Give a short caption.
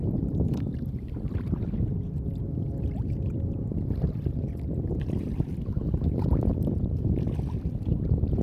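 Wind rumbling on a kayak-mounted phone's microphone, with water splashing and lapping against the kayak as it is paddled, including short splashes scattered throughout.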